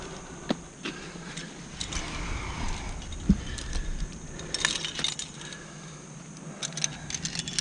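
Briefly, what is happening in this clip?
Climbing carabiners and quickdraws clinking and jangling.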